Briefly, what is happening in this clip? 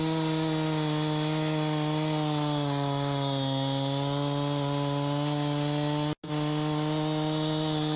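Husqvarna chainsaw in a chainsaw mill, running at full throttle as it rips along a log; its pitch dips and recovers slightly as the chain loads up in the cut.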